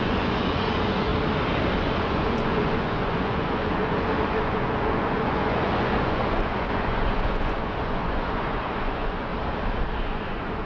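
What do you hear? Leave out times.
Airbus A350-900's Rolls-Royce Trent XWB jet engines running at low thrust as the airliner taxis and turns: a steady roar with a held droning tone.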